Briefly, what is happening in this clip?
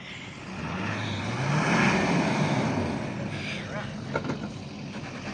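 A 6.6 L LBZ Duramax V8 turbo-diesel in a 2007 Chevrolet Silverado 2500HD revving hard and easing off in three long surges as the truck tries to climb out of a steep pit.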